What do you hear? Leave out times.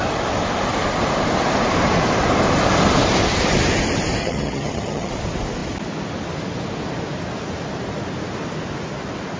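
Ocean surf breaking and washing up a sandy beach, with wind on the microphone.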